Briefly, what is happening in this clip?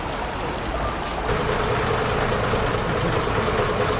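Water bubbling and splashing in a fountain.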